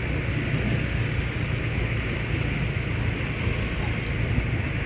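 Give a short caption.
Steady rumble of a motorbike ride through street traffic on a wet road.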